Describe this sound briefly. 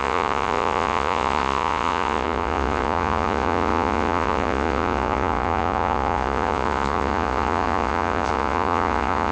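High-pressure drain jetter running steadily: the engine-driven pump's even drone.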